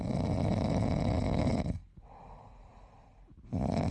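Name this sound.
dog snoring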